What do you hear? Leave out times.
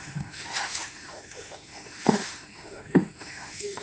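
Water sloshing and splashing inside a fine-mesh net trap as it is gathered in by hand, with small trapped fish churning the surface in irregular splashes.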